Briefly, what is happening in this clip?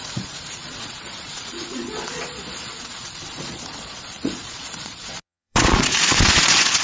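A sparkler fizzing with a steady hiss.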